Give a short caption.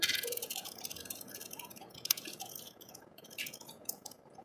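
Raindrops dripping and ticking irregularly on a clear plastic bird feeder.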